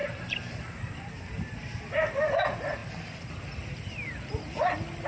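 A dog barking and yipping in short clusters of a few calls, about two seconds in and again near the end.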